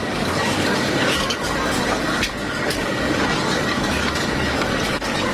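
Loud, steady restaurant din: a dense clatter of dishes and machinery, with many sharp clicks and a faint hubbub of voices.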